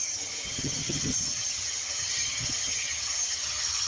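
Compressed-air paint spray gun hissing steadily as it sprays paint, with low rumbling at times underneath.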